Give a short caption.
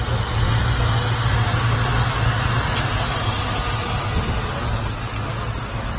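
A vehicle engine idling nearby, a steady low rumble, with people talking in the background.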